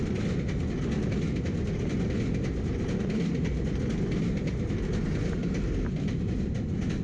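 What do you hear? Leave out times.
GO Transit commuter train of bilevel coaches passing close at speed.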